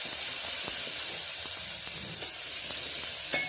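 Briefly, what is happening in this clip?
Garlic and green chilli paste sizzling in hot oil with mustard seeds, stirred with a steel ladle that clinks against the pot a few times.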